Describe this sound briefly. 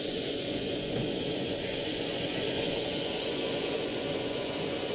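EvoJet 220 model jet turbine in a giant-scale RC Fiat G91 running at idle while the jet taxis, a steady high whine over a rushing exhaust.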